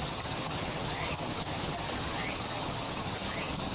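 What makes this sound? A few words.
insects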